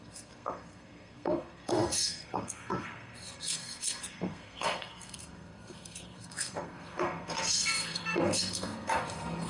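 Large knife knocking, tapping and scraping on a wooden chopping block while a black pomfret is trimmed and cut: irregular sharp knocks and clicks, starting about half a second in.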